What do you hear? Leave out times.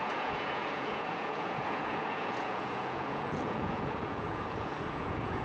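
Two class 55 Deltic diesel locomotives running coupled, their Napier Deltic two-stroke engines making a steady, unbroken din.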